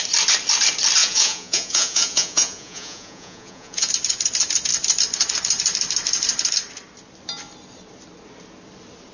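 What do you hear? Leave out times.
Metal hand-operated flour sifter being worked.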